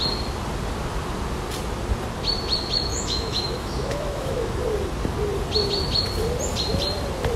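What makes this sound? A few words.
songbird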